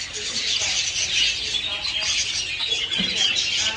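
Many small aviary birds chirping and chattering continuously, a dense mass of overlapping short calls, with a couple of sharp clicks right at the end.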